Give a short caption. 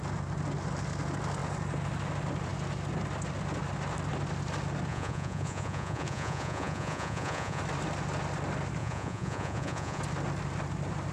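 Rain falling on a pickup truck's windshield and roof, heard from inside the cab, over the steady low hum of the truck's running engine.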